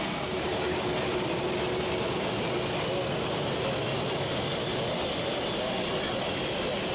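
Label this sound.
jet engine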